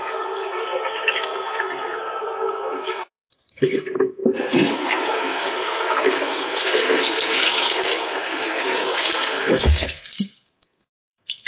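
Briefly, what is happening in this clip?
Tap water running into a washbasin and splashing over gloved hands as they are rubbed together under the stream.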